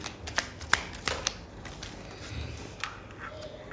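A deck of oracle cards being shuffled and handled by hand: a quick run of sharp, light card clicks in the first second and a half, then softer, sparser handling.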